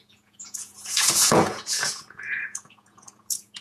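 Paper and sticker sheets rustling and crinkling as they are handled, with a sharp tap about one and a half seconds in, then a softer brushing sound and a few light ticks.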